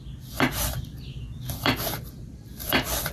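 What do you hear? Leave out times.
Chef's knife dicing serrano chiles on a wooden cutting board.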